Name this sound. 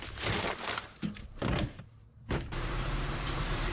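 hum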